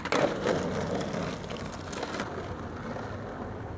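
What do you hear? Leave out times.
Skateboard wheels rolling over rough asphalt, with several sharp clacks of the board striking the ground.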